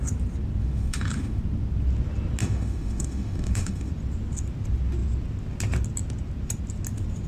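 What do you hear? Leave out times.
Small LEGO-compatible plastic building-block pieces clicking and tapping as they are handled and snapped together: scattered single clicks.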